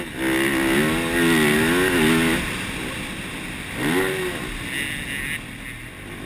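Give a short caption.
Yamaha YZ450F's single-cylinder four-stroke motocross engine under hard riding, its pitch climbing and dropping over and over as the throttle is worked and gears are changed, with short lulls off the throttle.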